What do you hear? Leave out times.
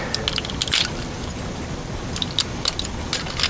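Hard plastic parts of a Transformers combiner figure clicking and knocking together as one limb robot is pulled off and another is fitted into its port: many irregular sharp clicks, with a few short soft rustles of handling in between.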